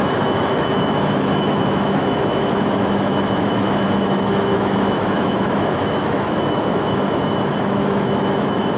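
Steady railway-station ambience: an even background hum and hiss with a constant high whine and a low machine hum that fades in and out.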